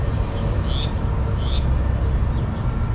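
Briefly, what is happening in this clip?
Steady low outdoor rumble that swells and eases, with faint short chirps and ticks scattered through it.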